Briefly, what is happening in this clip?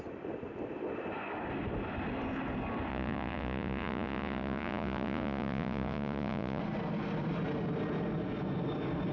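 Twin GE CF6-80C2B6 turbofans of a Boeing 767-300 freighter at takeoff thrust, climbing out just after liftoff.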